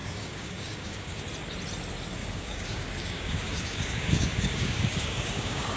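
Outdoor background noise with faint high chirps, swelling to a low rumble about three to five seconds in.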